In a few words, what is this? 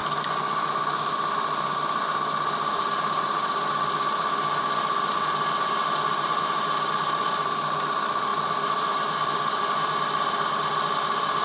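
milling machine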